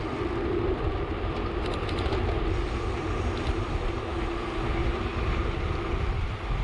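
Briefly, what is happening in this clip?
Steady wind rushing over a bicycle-mounted camera's microphone at speed, over the hum of road-bike tyres on tarmac.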